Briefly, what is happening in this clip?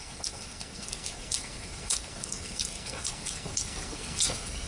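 A person eating with their hands and chewing, heard as irregular wet smacking clicks over a steady background hiss.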